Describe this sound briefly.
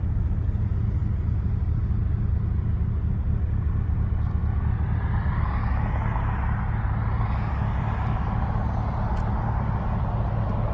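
Steady low hum of a car idling in stopped traffic, heard from inside the cabin. A broad rushing noise swells a few times over it.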